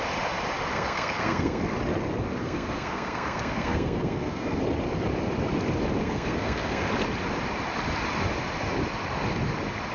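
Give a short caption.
Surf breaking and washing through shallow water, a steady loud rush, with wind noise on the microphone.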